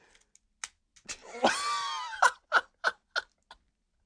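Men laughing hard: a long, high laugh about one and a half seconds in, followed by a string of short bursts of laughter that die away near the end.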